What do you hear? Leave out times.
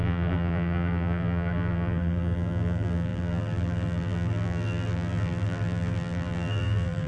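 Small motorcycle's engine running steadily under way, with wind on the microphone.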